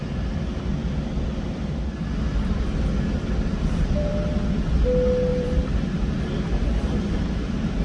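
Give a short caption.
GO Transit commuter train's horn sounding the grade-crossing signal, long, long, short, long.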